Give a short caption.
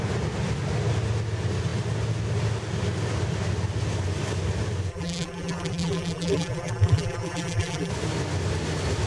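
Freight train of tank cars rolling past at close range, wheels and couplers rumbling and clacking on the rails.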